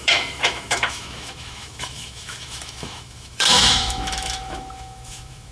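A ratchet and socket working the 13 mm bolts of a truck's exhaust flange: a few scattered metal clicks and taps. About three and a half seconds in there is a loud metal clang that rings on for a couple of seconds.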